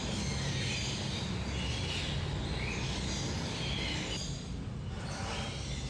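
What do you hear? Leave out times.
Many caged birds chirping and calling in short, high notes, over a steady low hum.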